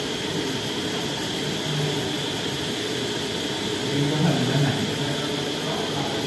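Steady fan-like room noise with a faint hiss, with brief, faint, indistinct voices twice.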